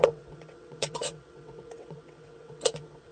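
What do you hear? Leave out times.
Small metal camera parts and tools being handled and fitted into a Hasselblad 2000FC body: irregular light clicks and taps.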